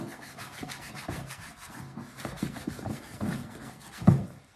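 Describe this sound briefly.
A cloth rubbing over a leather bike saddle (an Ideale 92), buffing off leather cream, in continuous wiping strokes.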